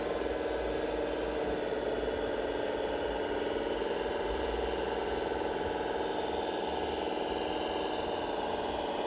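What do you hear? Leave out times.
Radio-controlled scale construction machinery running: a steady whine of several tones from a model tracked loader's drive motors and hydraulics.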